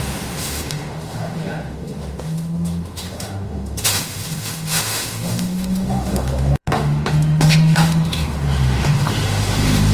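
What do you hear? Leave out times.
Potting soil being scooped from a plastic sack and poured into a plastic planter box: the sack crinkles, soil lands in loose spills, and a plastic scoop scrapes the soil, with a few sharp knocks against the planter.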